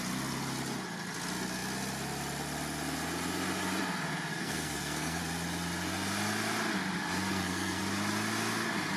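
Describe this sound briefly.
UAZ-469 soft-top's engine working under load on a steep side slope, its revs rising and falling again and again as the driver feathers the throttle.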